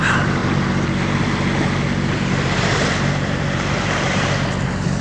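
Small motorboat's engine running at a steady speed, a constant low hum, with water rushing along the hull and wind on the microphone.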